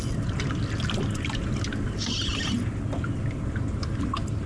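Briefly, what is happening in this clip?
A bass boat sitting on open lake water, water lapping and sloshing against the hull under a steady low rumble.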